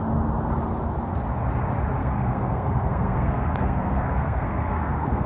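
Steady low wind rumble on the microphone, with one sharp click a little past the middle as a golf club strikes the ball on a short chip shot.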